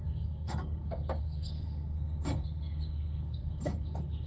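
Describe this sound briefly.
A steel trailer-hitch beam clanks and knocks against the car's rear frame brackets as it is lifted and test-fitted.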